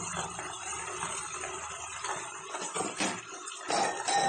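Chicken frying in a metal kadai with a steady low sizzle, then a few sharp clinks and knocks of a metal spatula against the pan in the second half.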